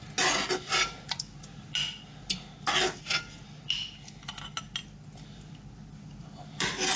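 Metal spoon scraping the pot and clinking against a glass pint jar as chunky salsa is scooped and ladled in: an irregular run of scrapes and sharp clinks.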